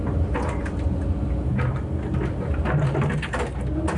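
Cat 308 long-stick excavator running steadily from the cab while it works, with irregular knocks and clunks of riprap rock being handled throughout.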